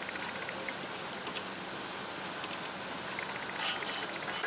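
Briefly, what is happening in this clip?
Crickets chirring steadily, a faint continuous high-pitched drone.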